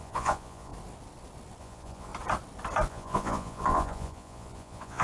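Pencil and speed square marking stud layout on pine wall plates: several short, faint scratches and light knocks, spaced unevenly.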